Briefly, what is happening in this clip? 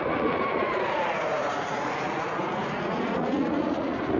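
Jet aircraft passing, a loud rushing roar with a whine that swoops down and back up.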